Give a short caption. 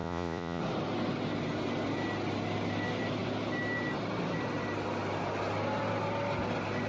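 Bauer BG 26 hydraulic piling rig running loud at its bore, diesel engine and hydraulics working as the soil-clogged auger is handled.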